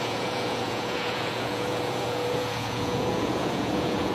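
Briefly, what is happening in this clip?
CNC band saw running and cutting through stacked wooden boards: a continuous sawing noise over a steady machine hum.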